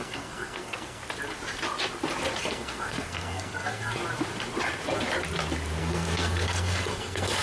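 Border collie puppy eating from a stainless steel bowl: a rapid run of small clicks and crunches as it chews kibble and its mouth knocks the metal bowl, busiest near the end.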